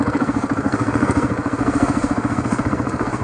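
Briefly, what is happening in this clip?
Enduro dirt bike engine running at low, steady revs as the bike rolls down a steep forest slope.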